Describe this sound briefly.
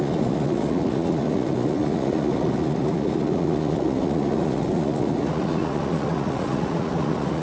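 Airliner cabin noise in flight: a loud, steady drone of jet engines and rushing air, with a low hum beneath.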